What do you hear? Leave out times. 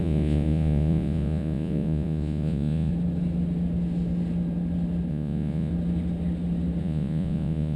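Steady low hum of a window air conditioner running.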